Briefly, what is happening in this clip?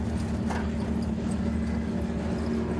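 Engines of small minicafetera race cars running on a dirt track.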